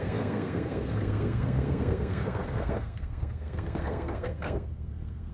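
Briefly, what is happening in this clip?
Jeep Wrangler TJ's engine running at low revs as it crawls over a rutted dirt trail.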